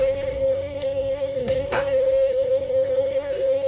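Steady 528 Hz sine tone, one pure unwavering pitch, played through a small Bluetooth speaker.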